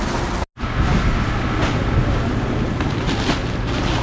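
Steady low rumble of street background noise, broken by a brief dropout under a second in, with a few short rustles later on.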